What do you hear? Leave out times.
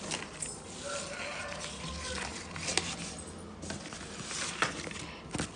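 Craft paper rustling and crinkling as sheets and pasted paper flaps are handled and pressed open, with scattered light taps.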